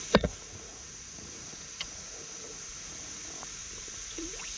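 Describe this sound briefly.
Small water sounds lapping and gurgling around a float tube resting on calm lake water, over a steady high hiss.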